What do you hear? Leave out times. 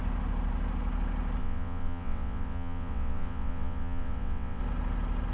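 Car engine idling steadily while the car stands still, a low, even hum.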